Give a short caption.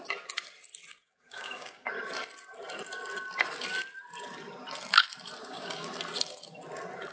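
Foil booster-pack wrappers crinkling and rustling as they are handled and cut open, a dense irregular run of small clicks and crackles heard in fast-forward.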